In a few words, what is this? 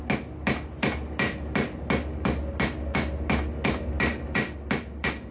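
hammer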